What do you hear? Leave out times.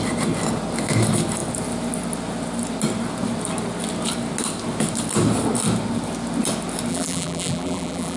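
Kitchen knife filleting a black sea bream along its backbone on a cutting board: scattered sharp clicks and scrapes as the blade works through the fish, over a faint steady hum.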